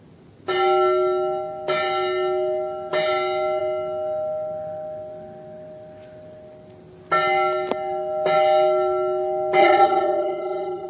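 A large bell tolled in single strokes: three strokes about a second apart, a pause, then three more, each stroke ringing on and fading slowly.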